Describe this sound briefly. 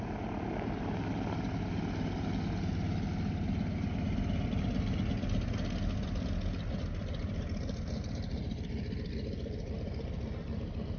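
Steady engine drone of a propeller aircraft running somewhere on the airfield.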